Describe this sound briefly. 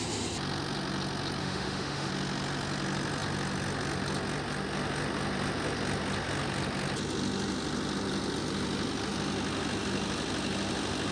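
A Malva multicrop thresher running off a Mahindra 585 DI XP Plus tractor.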